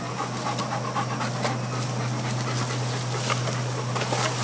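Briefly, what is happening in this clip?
Bernese mountain dog panting, faint.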